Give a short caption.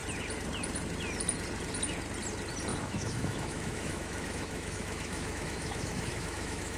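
Farm tractor engine running steadily as the tractor drives along a dirt track, with a few short knocks and rattles from the bumps.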